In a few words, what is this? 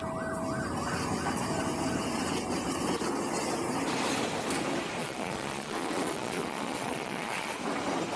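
level crossing alarm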